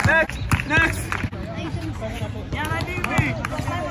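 Raised voices calling out on an outdoor basketball court, with a few sharp thumps of a basketball bouncing on the court surface.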